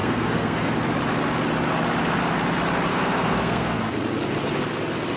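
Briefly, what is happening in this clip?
Steady droning of propeller aircraft engines under a rushing, wind-like noise.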